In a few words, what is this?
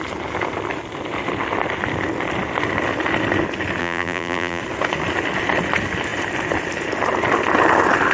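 tyres on gravel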